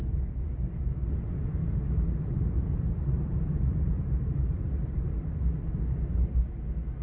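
A car driving along: steady low road and engine rumble with no change in pace.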